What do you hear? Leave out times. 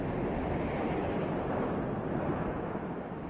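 Breaking surf and churning whitewater right around a surfboard, with wind buffeting the microphone: a steady, loud rush of water.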